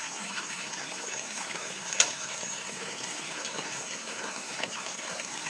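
Shallow rocky stream trickling, with small splashes and drips as hands grope through the water. A single sharp click about one and a half seconds in.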